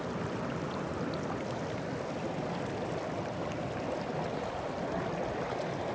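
Steady rush of a shallow mountain stream running over rocks.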